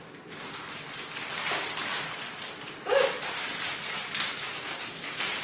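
A plastic mailing bag being punctured with a pen and torn open, crinkling and rustling irregularly with small crackles throughout.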